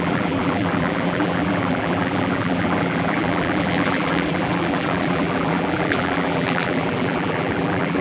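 Water sloshing and splashing in a hydro-dipping tank as a rifle stock is pushed through the film and lifted out, with a stream of water running into the tank, over a steady low drone.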